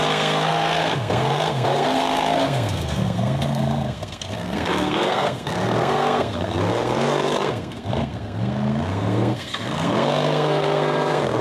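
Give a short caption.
Formula Offroad buggy's engine revving hard and repeatedly under full load on a steep loose-dirt climb.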